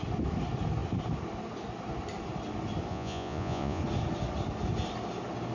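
A steady fan-like whir, with three light clinks of a metal spoon against a glass bowl as thick paste is scooped out.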